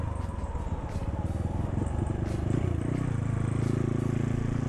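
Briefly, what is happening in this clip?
Motorcycle engine running while riding.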